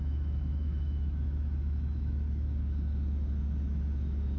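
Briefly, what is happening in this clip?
Inside the cabin of a Fokker 100 taxiing: its rear-mounted Rolls-Royce Tay turbofan engines at low taxi power make a steady low drone, with faint high whining tones over it.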